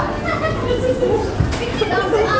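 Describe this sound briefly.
Indistinct chatter of several people's voices, some of them high-pitched, over a low steady rumble.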